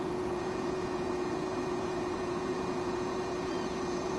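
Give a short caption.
Steady hum: a constant low tone with a few fainter higher tones over an even hiss, unchanging throughout, with a few faint short high chirps here and there.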